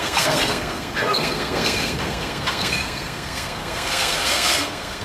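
Freight train boxcars rolling past close by, steel wheels clattering over the rail joints, with a few brief high wheel squeals around the middle.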